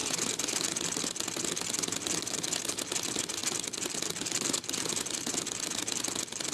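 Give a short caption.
Paper film projector kit running, its small mechanism clattering in a rapid, steady run of fine clicks as it advances the printed paper film, with a strong high hiss over it.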